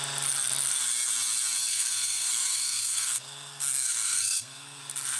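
Handheld rotary tool with a thin cut-off disc running and grinding through a battery cell's thick metal case: a steady motor whine under a harsh high grinding hiss. The motor's pitch and level shift a few times as the disc is pressed into the metal and eased off.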